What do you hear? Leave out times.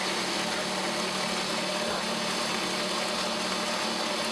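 Screw pump with hopper feeder running: a steady, loud machine hum with a strong low tone.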